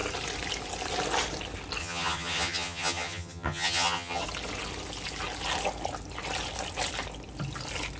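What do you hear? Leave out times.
Wooden spoon stirring fettuccine and chicken through thick, creamy Alfredo sauce and softened cream cheese in a pan: irregular wet, sticky squelching.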